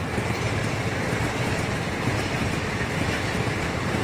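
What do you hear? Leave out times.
Freight train passing.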